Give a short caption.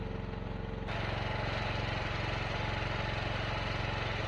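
Chinese mini excavator's engine running steadily while the machine holds a heavy log at the limit of its lift.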